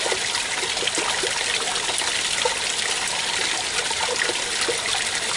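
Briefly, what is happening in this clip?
Small forest stream trickling and splashing over a low cascade into a shallow pool, a steady water sound with small drips and plinks standing out.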